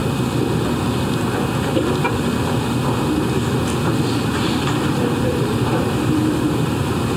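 Steady room noise, an even hiss and rush with no distinct events.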